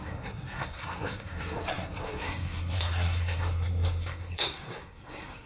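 Nylon pouch and backpack webbing being handled: scattered rustles and small clicks, with one sharp click about four and a half seconds in. A low rumble runs underneath, strongest in the middle.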